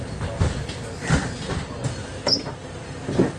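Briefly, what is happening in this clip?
Mercedes-Benz Citaro O530 city bus under way, heard from inside the cabin: a steady running rumble with a series of irregular knocks and rattles.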